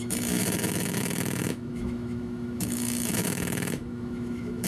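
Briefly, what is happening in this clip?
High-voltage arcs from a microwave-oven transformer with a voltage doubler at about 5,000 volts, drawn between two wire electrodes.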